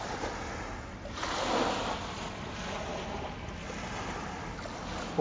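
Small waves washing onto the river beach at the water's edge, with wind on the microphone; one wave swells up louder about one and a half seconds in.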